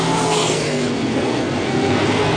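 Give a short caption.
Engines of small winged sprint cars racing on a paved short-track oval, several engine notes rising and falling again and again as the cars accelerate down the straights and lift for the turns.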